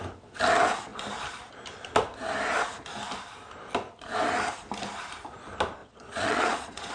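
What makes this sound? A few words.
hand plane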